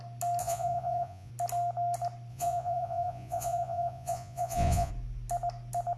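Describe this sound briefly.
Morse code (CW) sidetone from a Xiegu X6100 transceiver: a steady single-pitch tone keyed on and off in dots and dashes as the operator transmits, with short gaps between characters and words.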